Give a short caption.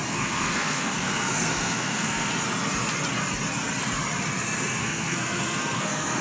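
Handheld gas blowtorch running with a steady rushing flame as it sears cubes of beef on a grill.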